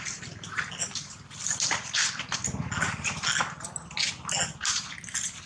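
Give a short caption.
A baby long-tailed macaque giving short, high-pitched squeaky cries in quick irregular bursts.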